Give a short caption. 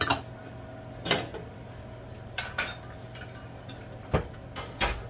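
Kitchen dishes and utensils clinking and knocking.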